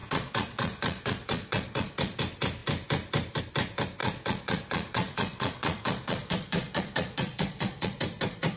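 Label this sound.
hammer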